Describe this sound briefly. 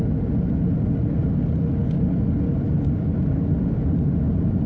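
Jet airliner's engines at takeoff power, heard from inside the passenger cabin: a loud, steady roar as the plane leaves the runway and climbs away.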